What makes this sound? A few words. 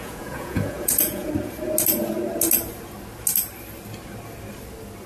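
computer mouse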